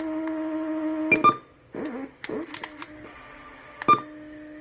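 Panasonic RQ-SX30 cassette Walkman beeping steadily while it rewinds in search of the beginning of the track. The beep cuts off with a click about a second in. A few sharp clicks follow, and the beep returns more quietly for the second half.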